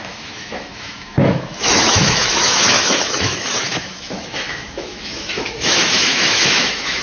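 Thin plastic grocery bags crinkling and rustling as they are handled, in two long stretches, after a single thump about a second in.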